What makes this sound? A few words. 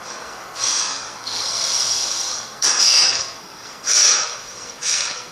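breathing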